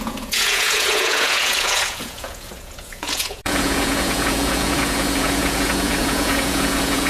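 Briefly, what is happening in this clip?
Kitchen tap running into a bucket of ice in two bursts.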